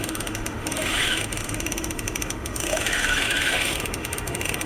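Fishing reel clicking rapidly in a steady ratchet-like run, swelling louder twice, while a hooked landlocked king salmon is fought on the line.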